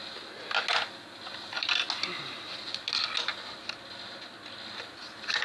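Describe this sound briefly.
Sharp metal clicks and taps of hand tools as a loosened diesel glow plug is worked out of the cylinder head: four short clusters of clicks.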